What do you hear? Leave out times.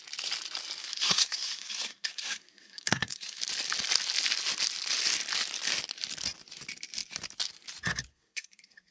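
Crinkling and rustling, like someone moving against foil-jacketed flex duct and attic insulation.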